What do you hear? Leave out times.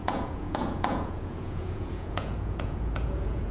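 Stylus tapping and scratching on the glass of an interactive display board while an equation is written: a dozen or so sharp clicks.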